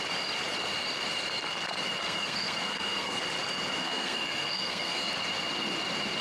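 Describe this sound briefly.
Night insects.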